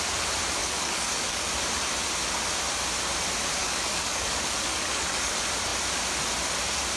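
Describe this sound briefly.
Small garden waterfall splashing into a pool, mixed with falling rain: a steady, even rush of water that does not change.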